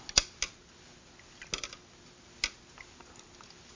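A few faint, sharp clicks, about five spread over the first three seconds: a stirrer tapping against the glass tank as milk is swirled into the water.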